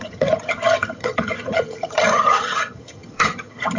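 Metal spoon stirring a thin rice-flour and water batter in a metal pot, scraping round the pot in repeated strokes to break up lumps. There is one sharp clink against the pot near the end.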